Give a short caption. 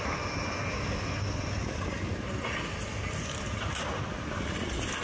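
Tracked hydraulic excavators working demolition rubble: diesel engines running under a steady low rumble.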